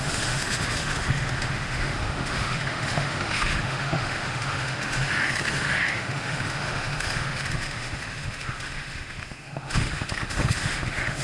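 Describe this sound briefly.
Mountain bike riding fast down a rough dirt trail: continuous tyre noise on dirt with frequent rattles and knocks from the bike over bumps.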